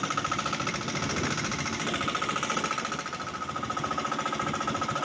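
A small engine on a fishing boat running steadily and loudly close by, with a rapid, even knocking beat and a steady high whine.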